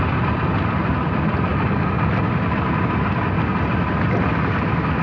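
Small boat's engine running steadily, with a low, even hum.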